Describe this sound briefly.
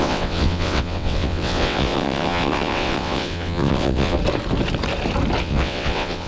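Specialized Rockhopper hardtail mountain bike riding a snowy, rocky singletrack: tyres crunching over snow and stones, with a constant patter of small knocks and rattles from the bike over the bumps.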